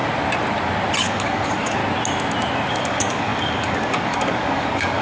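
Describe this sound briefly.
Scattered light metallic clicks and taps as a sheet-metal control box with brass air fittings is handled and worked off its air hose.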